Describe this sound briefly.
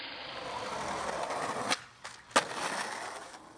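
Skateboard wheels rolling on concrete and brick, with sharp cracks of the tail popping and the board landing.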